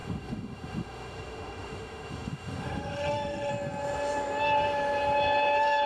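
DD51 diesel locomotive sounding its horn: a long, steady blast of two tones that starts about three seconds in and is held to the end.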